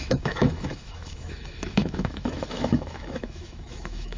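Small plastic talc and deodorant containers set down on a tabletop and handled, giving a few light knocks (the clearest about half a second, two seconds and three seconds in) with soft handling noise between.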